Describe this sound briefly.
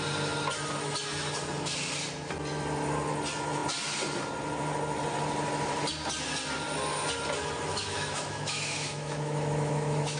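Automatic toilet-roll packing machine running.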